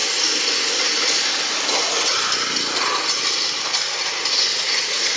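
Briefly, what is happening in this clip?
Steady outdoor ambience.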